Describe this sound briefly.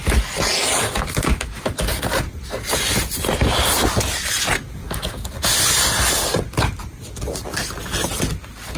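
Paper and card being handled: the glossy card gatefold sleeve and printed paper insert of an LP rustle, slide and scrape in irregular bursts, with sharp little taps and clicks throughout.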